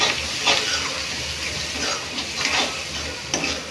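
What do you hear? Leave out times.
A steel spoon scrapes and clinks against a metal kadhai as a thick onion-garlic masala paste is stirred while it fries.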